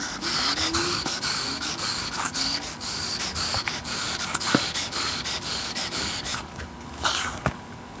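Foam and fabric rustling and scraping under the hands as a mouth plate is pressed into a foam puppet head, with a few light clicks. The rustling eases off about six and a half seconds in.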